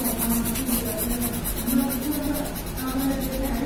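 Coloured pencil scratching across paper in rapid short back-and-forth strokes, faint.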